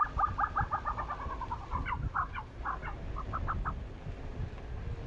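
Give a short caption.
Tibetan snowcock calling.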